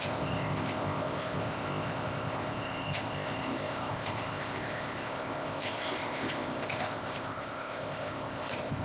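Steady drone and hiss of a pilot boat's engines heard inside the wheelhouse, with a low hum and a few short, sharp ticks scattered through it.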